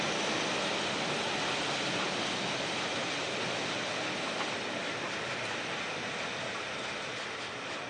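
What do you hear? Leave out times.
Passenger train running along the track, heard from an open carriage window.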